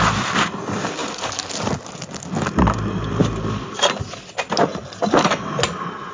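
Metal tools and small hardware clinking and rattling as a hand rummages through a cluttered workbench: a run of irregular clinks and clatters.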